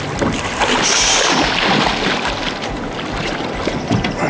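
Water splashing and sloshing as a hooked spring chinook salmon is scooped into a landing net beside a drift boat. There is a louder burst of splashing about a second in.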